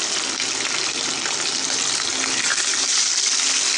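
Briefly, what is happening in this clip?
Whole pomfret fish sizzling as they shallow-fry in hot mustard oil in a wok, a dense steady hiss with fine crackling and spitting.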